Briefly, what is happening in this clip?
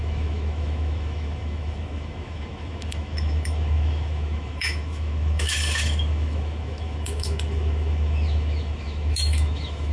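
Miniature stainless-steel cups and pots from a toy kitchen set clinking and tapping as they are handled and set down on a concrete floor.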